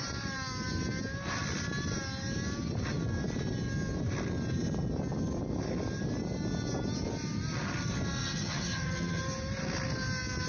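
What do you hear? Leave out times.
Nitro-engined model helicopter (TSA Infusion 600N) running in flight.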